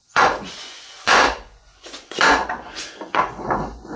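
Homemade wooden log dolly on casters knocking against the concrete floor as it is turned and set down to be rolled: four sharp wooden knocks about a second apart.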